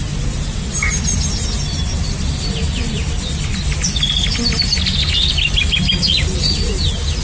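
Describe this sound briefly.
Tropical rainforest ambience: scattered bird chirps and calls.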